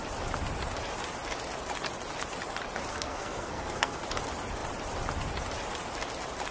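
Steady rain falling: an even hiss with scattered sharp drops ticking through it.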